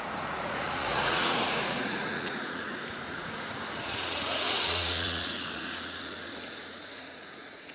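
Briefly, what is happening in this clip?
Two cars passing close by on an asphalt road one after the other, each swelling up and fading, with engine hum and tyre noise.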